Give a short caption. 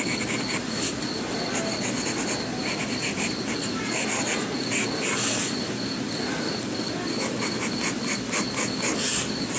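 Pen or pencil scratching on paper in bursts of short, quick drawing strokes with brief pauses between them, over a faint steady high-pitched pulsing tone.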